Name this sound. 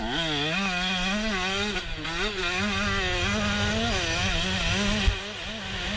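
dirt bike engine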